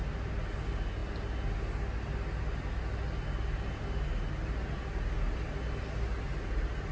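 Steady engine and airflow noise inside the cabin of an Airbus A330-200 airliner, a constant low rumble with hiss above it.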